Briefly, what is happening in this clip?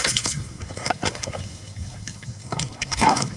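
Water trickling and splashing from a bamboo fish trap as it is lifted and emptied into a wooden boat.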